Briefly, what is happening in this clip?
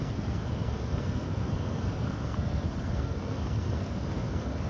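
Floodwater rushing steadily over a weir and down its concrete apron: a continuous, even whitewater noise that does not change from start to end.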